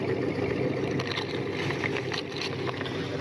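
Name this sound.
meat grinder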